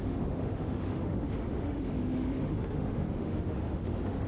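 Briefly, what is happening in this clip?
Rallycross car engine running hard on a dirt course, its pitch wavering through the corners, over steady tyre and dirt noise from under the car.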